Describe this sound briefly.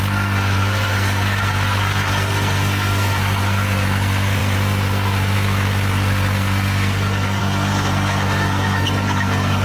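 New Holland 3630 tractor's diesel engine running steadily under load, working an 8-foot rotavator at full depth in first gear, with a low, even engine drone throughout.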